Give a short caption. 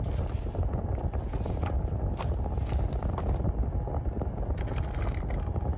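Sheets of paper handled at a desk, shuffled and flipped, with a few light knocks, over a steady low rumble.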